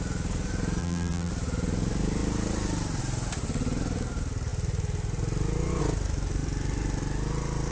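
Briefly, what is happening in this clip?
Trials motorcycle engine heard from on board, revving up and down at low speed as the bike picks its way over rocks and along a narrow trail, with a few knocks from the rough ground.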